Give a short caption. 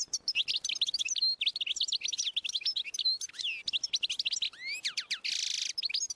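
European goldfinch singing.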